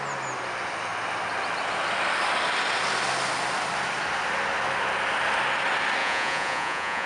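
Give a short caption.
Ferrari F12's 6.3-litre V12 idling at the exhaust while it is smoking with fumes, a steady multi-tone drone.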